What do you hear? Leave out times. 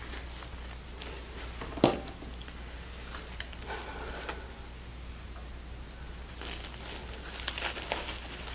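Deco mesh crinkling and rustling under hands as chenille stems are pushed through it, with scattered small ticks.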